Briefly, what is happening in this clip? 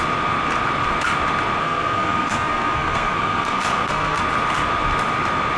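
Rubik's cube being turned fast during a timed solve: irregular plastic clicks and clacks of the layers turning.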